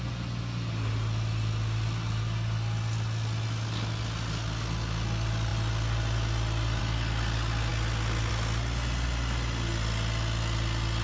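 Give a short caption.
Steady idling diesel-engine sound from a radio-controlled construction model.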